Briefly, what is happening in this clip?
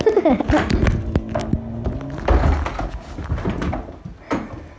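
Angry cat yowling and growling in drawn-out, wavering calls.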